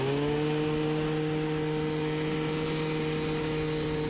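Moped scooter engine running at speed: its pitch climbs briefly as it accelerates, then holds one steady high note under sustained throttle.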